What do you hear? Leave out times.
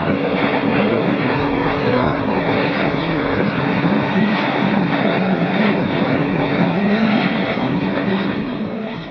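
Boeing 767-300 freighter's twin turbofan engines at takeoff power as it climbs away.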